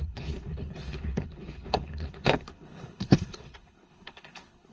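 Irregular metallic clicks from a 10 mm socket wrench working the nut on the negative battery cable clamp, with two sharper clicks about halfway through, then fainter ticks as the cable end is handled.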